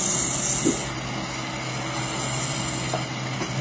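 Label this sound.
electric arc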